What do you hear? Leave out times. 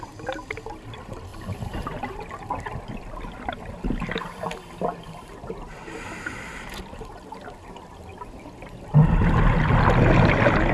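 Water sound.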